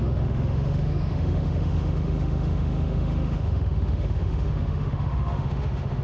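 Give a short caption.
Engine of a motor vehicle running steadily as it travels along a road, its pitch stepping up and down with speed changes.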